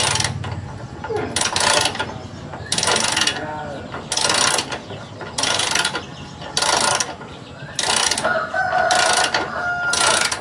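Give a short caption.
Hand ratchet wrench clicking on a motorcycle's rear bolt.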